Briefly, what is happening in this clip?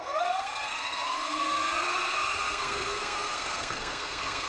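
Axial Yeti XL RC truck's electric motor and drivetrain whining up close, the pitch rising and falling with the throttle.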